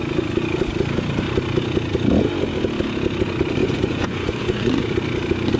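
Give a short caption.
Off-road vehicle engine running at a steady pitch while riding a trail, its loudness pulsing rapidly.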